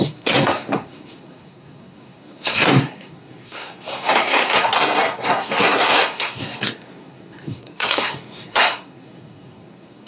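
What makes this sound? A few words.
brush on paper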